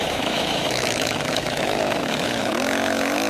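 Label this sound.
motorcycle engine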